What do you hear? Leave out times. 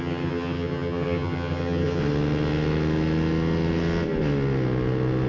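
Motorcycle engine running under way, its pitch rising and falling with the throttle.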